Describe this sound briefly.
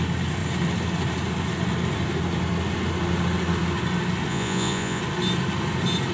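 Kubota DC-105 combine harvester's diesel engine running steadily while the machine cuts and threshes rice.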